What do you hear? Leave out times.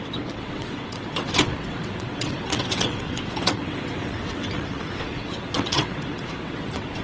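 Light metallic clicks of a hand transfer tool against the steel latch needles and needle bed of a flatbed knitting machine, coming singly or in small clusters at an uneven pace, as stitches are moved off the needles one at a time to decrease the edge.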